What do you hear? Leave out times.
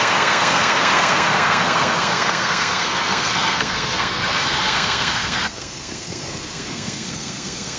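Miniature railway coaches rolling past close by, wheels running on the rails. After an abrupt cut, a miniature steam locomotive hauls a passenger train past with a steady hiss of steam that grows louder.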